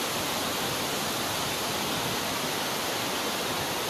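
Steady rush of river water pouring through a barrage's sluice gates: an even, unbroken wash of noise.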